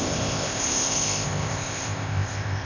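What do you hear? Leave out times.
Street noise with a steady low engine drone.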